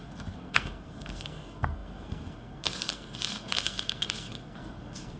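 Plastic packets of spare drone propellers crinkling and rustling as hands lay them out on a cloth, with a few light ticks. The rustling is thickest a little past halfway through.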